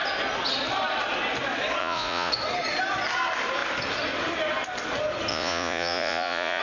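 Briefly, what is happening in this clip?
A basketball game in a gymnasium: a ball bouncing on the hardwood court amid a steady mix of indistinct voices from players and spectators.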